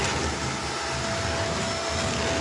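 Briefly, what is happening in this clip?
Vacuum cleaner running with a steady motor whine, sucking up dirt and grit that crackles and crunches as it goes.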